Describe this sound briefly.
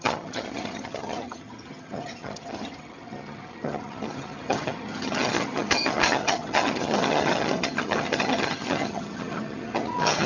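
Indeco hydraulic hammer on an excavator breaking rock.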